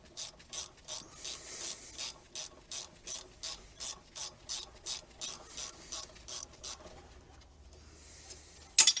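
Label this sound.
ratchet wrench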